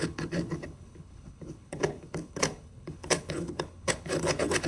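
Serrated inner jaws of steel grozing pliers rubbed back and forth over a soldering iron's tip, a quick scraping rasp in three spells, filing built-up gunk off the tip so that it conducts heat again.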